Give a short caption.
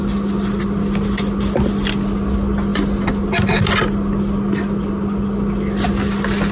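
Hands working with paper and a pencil on a craft table.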